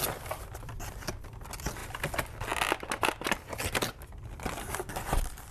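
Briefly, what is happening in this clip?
Cardboard box and clear plastic packaging being opened and handled: irregular crinkling, scraping and clicking of plastic and cardboard as a charging pad is worked out of its tray.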